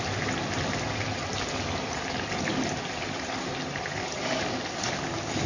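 Yeast donuts deep-frying in hot oil: a steady sizzle with fine, rapid crackling of the bubbling oil.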